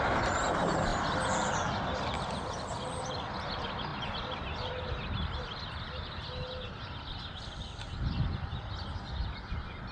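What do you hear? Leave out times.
Outdoor roadside ambience.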